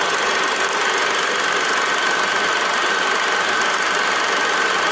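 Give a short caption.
A steady machine-like running noise with a constant high whine.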